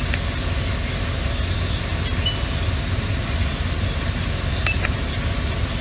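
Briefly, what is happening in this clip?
Ford F-150 V8 idling steadily with a low rumble, heard from inside the cab, just after a new ignition coil was fitted to cylinder 7 to cure a misfire. The owner finds it idling a couple hundred RPM faster and judges that the new coil has helped. A few faint clicks, in pairs, come from the buttons of a handheld scan tool.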